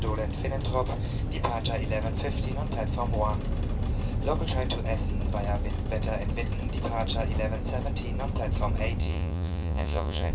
hagen, replacement train - announcement: approaching hagen
07.01.2009 22:53 train approaching Hagen, announcement and noise in the cabin.
Deutschland, January 2009